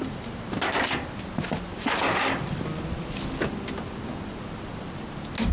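Metal clicks, rattles and scrapes of hands and tools working inside an electrical breaker panel while an old breaker is removed. A louder, heavier thump comes near the end.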